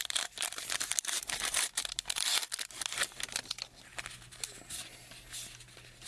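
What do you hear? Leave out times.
A Topps Magic trading-card pack wrapper being torn open and crinkled by hand as the cards are pulled out.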